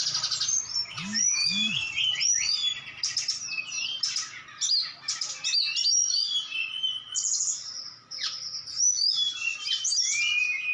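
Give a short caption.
Caged songbirds, an SRDC (sikatan rimba dada coklat, a jungle flycatcher) and a tledekan gunung, singing against each other in rapid, varied whistled phrases.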